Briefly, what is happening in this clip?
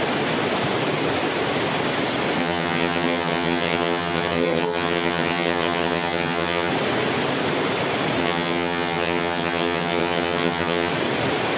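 Waterfall pouring into a rock pool: a loud, steady rush of falling water.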